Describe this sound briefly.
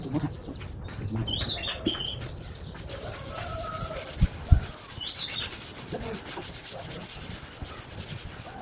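A cloth pad rubbing oil finish into a plywood tabletop: faint, steady scrubbing of cloth on wood.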